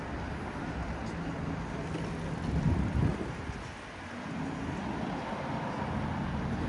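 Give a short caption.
City street traffic: a steady hum of car engines and tyres.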